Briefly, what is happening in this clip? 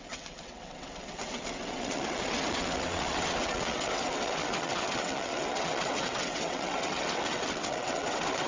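Class 37 diesel locomotive, an English Electric V12, approaching and passing with a passenger train.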